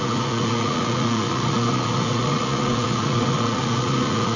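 Steady electrical hum with a light hiss: background noise of the voice recording, with no other sound.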